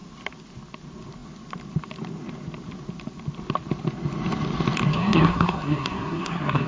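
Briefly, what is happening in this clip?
Snow hissing and crunching under a rider sliding down through deep powder, with scattered clicks and knocks.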